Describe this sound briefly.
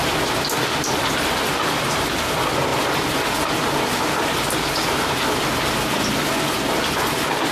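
Steady rain falling, with scattered sharp, close drops ticking here and there over the even hiss.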